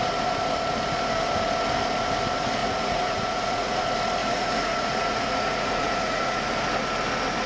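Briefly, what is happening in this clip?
Mercedes-Benz M104 2.8-litre straight-six idling steadily after a cold start.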